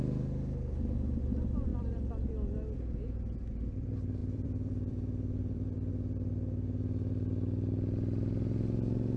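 Yamaha Ténéré 700's parallel-twin engine running at low road speed on a steep downhill, its pitch rising near the end as the bike picks up speed.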